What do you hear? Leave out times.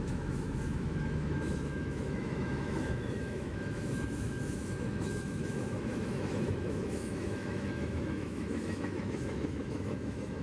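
BNSF double-stack intermodal container train rolling past: a steady rumble of steel wheels on rail with rapid clickety-clack over the rail joints.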